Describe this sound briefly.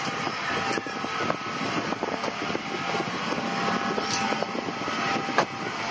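A screwdriver turning screws into small metal wheel fittings for a sliding glass door channel: small metal clicks and scrapes.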